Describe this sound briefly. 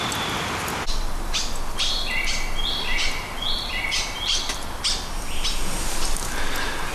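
A knife chopping an onion on a wooden stump, quick sharp clicks. After a quiet stretch, songbirds chirp in short stepped phrases.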